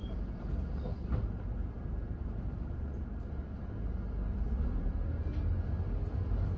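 Scania N230UD double-decker bus's five-cylinder diesel engine heard from inside on the upper deck: a steady low rumble as the bus moves off from a stop, swelling louder near the end as it accelerates.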